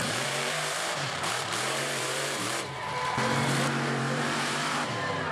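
Predator monster truck's engine revving hard, its pitch rising and falling again and again as the truck accelerates and backs off.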